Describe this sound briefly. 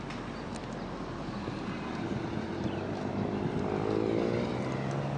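Road traffic.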